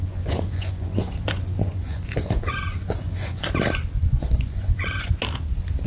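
Boot footsteps crunching on rocky gravel trail, about two steps a second at a steady walking pace.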